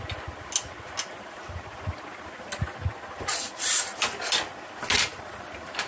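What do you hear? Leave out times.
Cloth being handled and spread on a cutting table: swishes of fabric with scattered knocks and clicks of wooden scales and tailor's shears being moved on the table.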